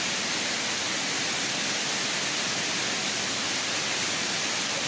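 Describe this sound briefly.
Waterfall water cascading over rock terraces: a steady, even rush that does not change.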